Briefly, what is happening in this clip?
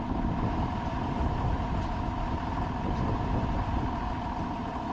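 Tractor-driven Gehl grinder-mixer running steadily, its hammer mill grinding ear corn over the tractor engine's hum.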